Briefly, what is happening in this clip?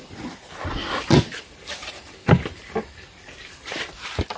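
Household items handled on a wooden plank table: a woven bamboo tray and plastic bowl and lid set down and moved, giving a scattering of short knocks and clatters.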